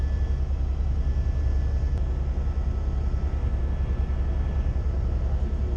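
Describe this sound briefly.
Helicopter cabin noise in flight: the fast low chop of the main rotor under a steady mechanical whine.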